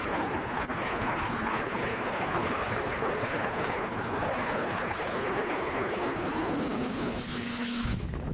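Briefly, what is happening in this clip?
Electric motors and propellers of an FPV aircraft, heard from its onboard camera, whining with a pitch that rises and falls as the throttle changes. Wind rushes over the microphone throughout.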